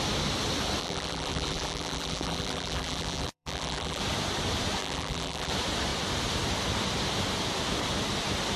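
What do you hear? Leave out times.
Steady hissing, rushing noise like running water.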